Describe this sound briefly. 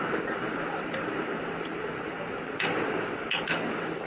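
A dozen or so sharp, irregular taps and clicks over a steady background hiss.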